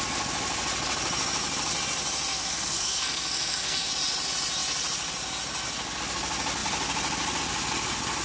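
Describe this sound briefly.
Homemade bandsaw mill running steadily, its blade ripping teak lengthwise.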